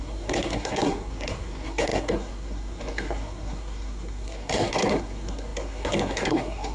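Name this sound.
knitting machine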